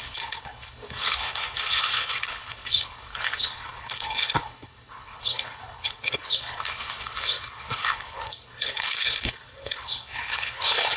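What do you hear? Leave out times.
Small white decorative pebbles being picked from a small plastic pot and set around a succulent on the soil of a terracotta pot: irregular small clicks and rustles of stone on stone, plastic and soil.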